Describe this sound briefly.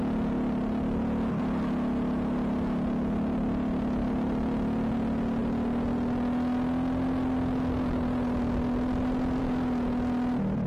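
Briggs & Stratton LO206 single-cylinder four-stroke kart engine running hard at racing speed, heard from the driver's seat with wind noise. Its pitch climbs slowly along the straights and falls briefly when the throttle is lifted for corners.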